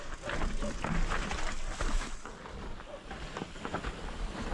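Mountain bike rattling and knocking as it rolls down a rough, overgrown dirt trail, with irregular clatters from the bike and rumble on the microphone. The clatter is loudest for the first two and a half seconds, then eases off.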